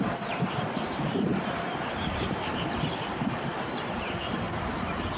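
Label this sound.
outdoor ambience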